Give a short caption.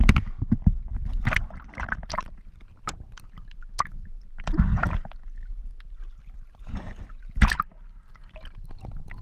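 Water gurgling and sloshing in irregular bursts over a low rumble, with a few short clicks: typical of sound recorded underwater.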